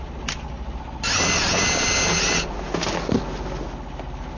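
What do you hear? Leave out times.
Power tool running.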